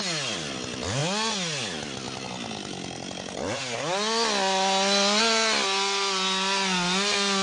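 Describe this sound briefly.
Husqvarna 560XP two-stroke chainsaw cutting into the trunk of a standing tree.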